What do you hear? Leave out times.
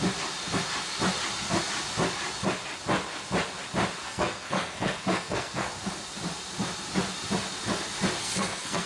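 Steam locomotive getting a train under way: a steady hiss of steam.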